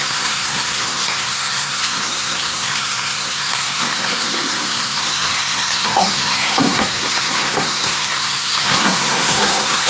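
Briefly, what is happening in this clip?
Sliced red onions sizzling in oil in a nonstick pan, stirred with a wooden spoon that knocks and scrapes against the pan.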